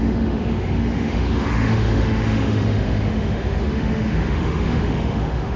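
Road traffic on a busy street: trucks, motorbikes and cars passing with a steady engine hum and tyre noise. One vehicle passes louder about two seconds in.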